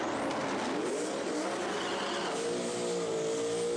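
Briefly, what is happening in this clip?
Drag car engine held at high revs during a burnout, with tyre squeal.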